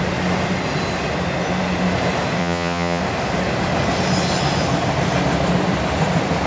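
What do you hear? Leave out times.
Autorack freight cars rolling past steadily: a continuous rumble of steel wheels on rail.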